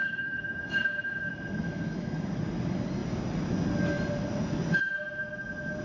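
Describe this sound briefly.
Bombardier Flexity Outlook streetcar rumbling through the underground loop.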